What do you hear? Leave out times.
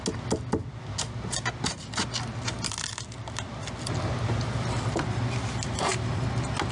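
A flat metal scraper blade prying and scraping along the edge of a cured fiberglass layup, releasing it from a wooden mold lined with PVA-coated tape. It makes a run of sharp clicks, crackles and scrapes, over a steady low hum.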